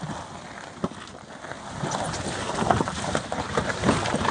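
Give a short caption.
Golf cart driving through a muddy creek.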